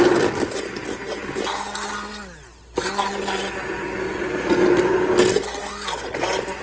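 Handheld immersion blender running in a pot of cooked tomato sauce, churning and puréeing the leftover tomato chunks. Its motor winds down about two seconds in, then starts again at once about two and a half seconds in.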